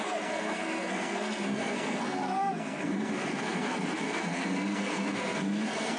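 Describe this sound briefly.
Off-road 4x4 engine revving in repeated rising and falling surges as the vehicle works its way up a muddy track.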